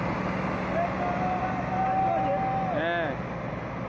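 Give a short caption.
Tractor diesel engines running under load as they haul a loaded trailer through deep mud, a loud steady drone.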